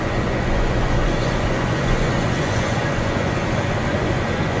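Hot air rework station blowing steadily onto a smartphone circuit board to heat and solder the network IC: an even hiss with a faint high whistle over a low hum.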